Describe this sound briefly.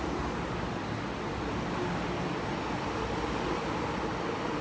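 Hong Kong MTR M-Train electric multiple unit pulling out of the station: a steady rumble of wheels and running gear.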